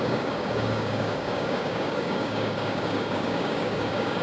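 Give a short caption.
Steady engine noise from the airport apron around a parked jet at its gate.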